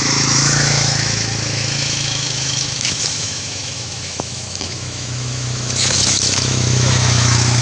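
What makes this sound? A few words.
motorcycle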